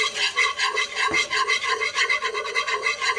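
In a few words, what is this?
whisk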